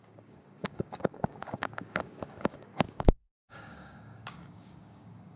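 Hands handling a wireless microphone kit and its cable: a run of small clicks and taps, the loudest about three seconds in. The sound then cuts out for a moment and only a faint steady hum remains, with a single click.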